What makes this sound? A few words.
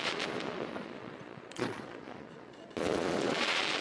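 fireworks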